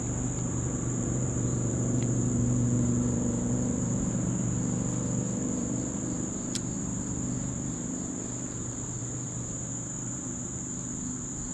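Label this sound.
insects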